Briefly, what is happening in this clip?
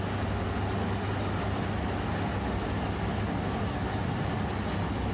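Steady mechanical drone of bakery machinery: a constant low hum under an even rushing noise that does not change.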